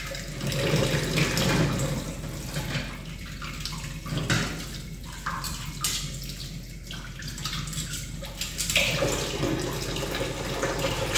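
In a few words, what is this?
water tap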